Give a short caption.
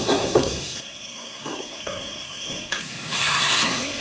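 A run of shop tool sounds on a Dana 60 axle: clicking and clattering metal tool work.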